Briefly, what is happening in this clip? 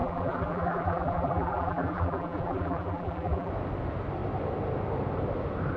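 Distant city traffic hum, a steady wash of noise that swells and eases slowly.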